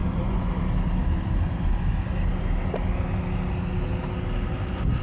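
Vehicle engine running at low speed, a steady low hum with road noise, and a single thump about five seconds in.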